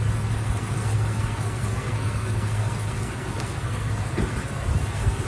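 Water pouring steadily from a plastic watering can's spout onto seed-starting trays of moist potting soil, gently watering in newly sown seeds. A steady low hum runs underneath.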